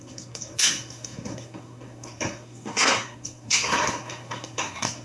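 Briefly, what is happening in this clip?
Metal spoon stirring shaving cream in a plastic cup: a few sharp clicks of the spoon against the cup, with softer scraping between.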